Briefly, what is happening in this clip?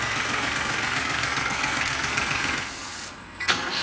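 Lenar FS 254 II compact tractor's diesel engine running steadily.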